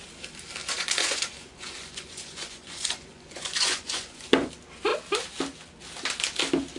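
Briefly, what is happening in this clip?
Thin clear plastic bag crinkling and rustling in irregular bursts as it is pulled open by hand to unwrap a small plastic toy pony.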